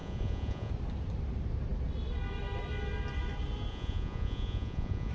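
Busy street traffic with a steady low rumble; a vehicle horn sounds for about three seconds, starting about one and a half seconds in.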